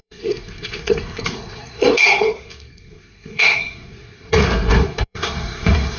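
Aluminium pressure cooker being opened and handled: a few sharp metal clinks and knocks of the lid and a utensil against the pot, with a heavier clatter about halfway through.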